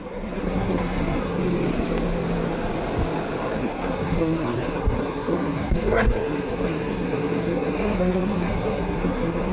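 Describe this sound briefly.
Jet ski engine running under steady load to drive a flyboard through its hose, with water rushing in the wake.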